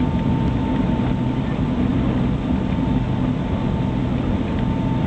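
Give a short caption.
Steady jet airliner noise heard from inside the cabin as the plane rolls on the ground after landing: a low engine rumble with a faint steady whine.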